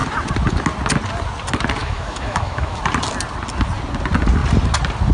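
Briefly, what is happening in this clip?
Basketball bouncing on an asphalt court: a string of single sharp thuds at uneven intervals.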